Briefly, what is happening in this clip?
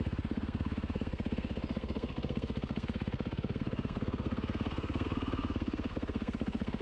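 Dirt bike engine running as the bike is ridden along a trail.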